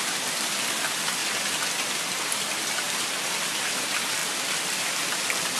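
Steady rain falling on dense leafy vegetation: an even hiss, with scattered faint ticks of individual drops.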